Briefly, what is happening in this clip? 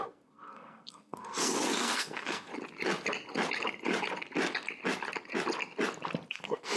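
A person eating spicy jjamppong noodles close to the microphone.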